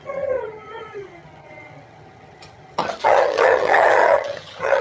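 Siberian husky howling: a drawn-out, pitched howl that falls in pitch, in two phrases over the first two seconds. About three seconds in a louder rough noise starts, with another burst near the end.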